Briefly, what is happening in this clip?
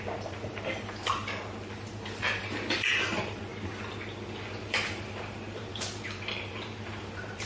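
Close-up eating sounds: scattered wet smacks, lip and mouth clicks of people chewing and eating rice balls and soup with their hands.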